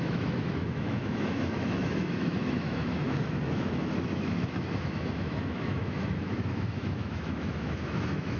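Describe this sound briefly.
Double-stack intermodal freight train rolling past at speed: a steady rumble and clatter of the well cars' wheels on the rails.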